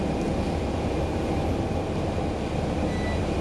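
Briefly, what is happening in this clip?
A Cummins ISL straight-six diesel engine with its ZF Ecolife automatic transmission runs loudly and steadily under way, heard from the rear of the bus cabin near the engine.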